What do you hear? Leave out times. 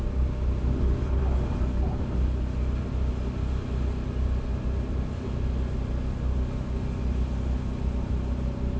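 Cabin sound of a DB class 642 Desiro diesel multiple unit under way at speed: a steady low drone from its underfloor diesel engines mixed with the rumble of the wheels on the track.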